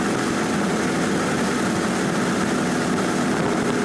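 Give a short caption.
Cessna 150's Continental O-200 four-cylinder engine and propeller droning steadily in flight, heard from inside the cockpit, with an even rush of noise over the engine's tone.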